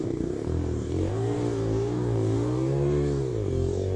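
Apollo RFZ 125cc pit bike's single-cylinder four-stroke engine running under throttle while riding, its note rising and falling several times. It climbs to a peak about three seconds in and drops off shortly after.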